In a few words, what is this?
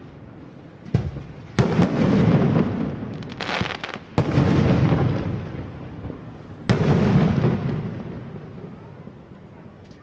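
fireworks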